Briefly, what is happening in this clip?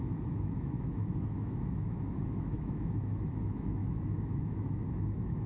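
Steady low roar of a jet airliner in flight, heard from inside the passenger cabin during the descent to land.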